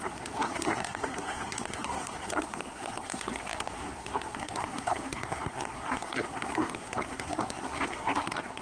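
A flock of mallard ducks quacking, many birds calling over one another in short, repeated quacks, with frequent sharp clicks throughout.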